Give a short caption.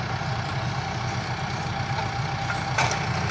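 John Deere 6115M tractor engine running steadily while driving a timber crane loading logs onto its trailer. A few sharp knocks sound as the logs are handled.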